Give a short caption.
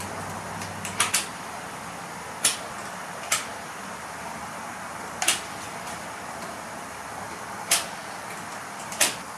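Sharp, sparse metallic clicks and taps, about ten of them, as a knife blade and gloved fingers work against a metal plane side plate laid on wood.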